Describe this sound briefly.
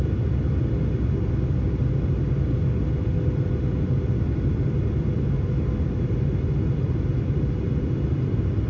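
Cabin noise inside a Boeing 737-800 on approach: its CFM56-7B engines and the airflow past the fuselage make a steady, deep rumble, with a faint constant hum above it.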